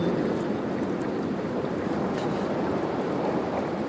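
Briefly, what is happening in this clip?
Steady wash of surf on a rocky shore.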